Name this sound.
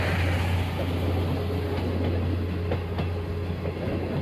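steam train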